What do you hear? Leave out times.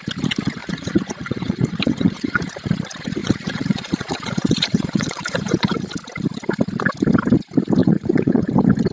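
Wind buffeting the nest-camera microphone ahead of a storm, played sixteen times fast, so it comes out as a rapid, choppy gurgling jumble with constant crackles.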